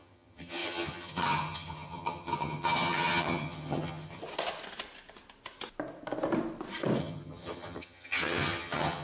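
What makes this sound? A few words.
duct tape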